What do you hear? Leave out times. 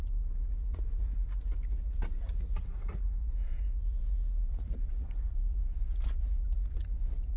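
Steady low rumble inside a car's cabin, with scattered light clicks and rattles.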